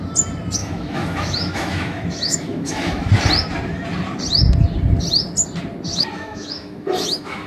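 Small songbird giving a series of short, high chirps, each sliding down in pitch, about one or two a second, some in quick pairs. A couple of low bumps come near the middle.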